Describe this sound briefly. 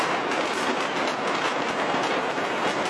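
Countless firecrackers and fireworks going off at once across a city, blending into a dense, unbroken crackle.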